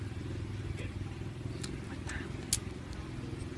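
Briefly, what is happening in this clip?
Small clicks and taps from handling a bare mobile phone circuit board and its keypad dome sheet.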